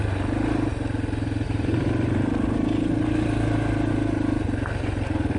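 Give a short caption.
Yamaha dirt bike engine running under changing throttle on a dirt trail.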